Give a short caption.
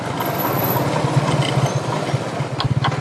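A motor vehicle's engine running steadily, its note shifting a few times, with a thin high whine that comes and goes.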